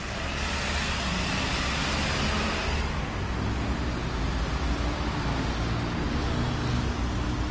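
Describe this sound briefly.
Road traffic: cars driving past close by, with a steady low engine rumble.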